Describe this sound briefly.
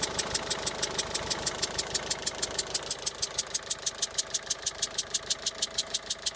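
Ford Focus II 1.6-litre engine idling steadily.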